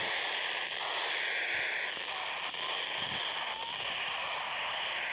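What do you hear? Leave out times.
Steady FM static hissing from a Baofeng handheld radio's speaker, tuned to the AO-91 amateur satellite's 145.960 MHz downlink, with only faint traces of signal under the noise.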